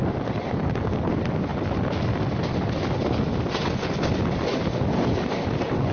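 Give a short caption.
Loud wind buffeting the microphone at the open door of a fast-moving passenger train, over the rumble of its wheels on the rails.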